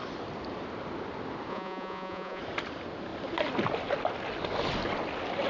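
Steady rush of river water, with a cluster of sharp clicks and knocks about three seconds in and a louder swell of splashy noise near the end, as a trout is hooked on a fly rod.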